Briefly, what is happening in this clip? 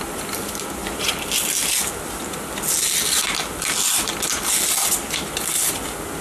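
Paper wrappers being peeled and torn off cone ice creams by hand.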